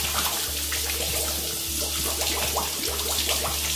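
Kitchen faucet running into a sink, with water splashing as hands are rinsed under the stream.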